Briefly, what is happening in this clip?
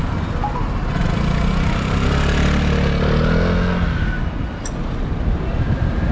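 Steady road-traffic noise.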